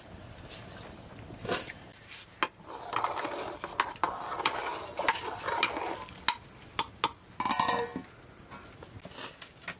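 A metal ladle stirring and scraping in a metal cooking pot, with many sharp clinks against the pot's side and a louder clatter near the end.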